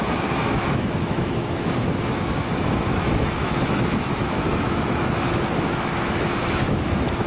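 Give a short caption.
Wind on the microphone over the steady running of a Beiben mining dump truck's Weichai diesel engine as the truck drives across the yard.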